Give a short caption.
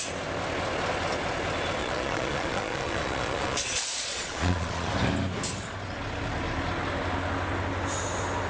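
Heavy decorated truck's diesel engine running close by.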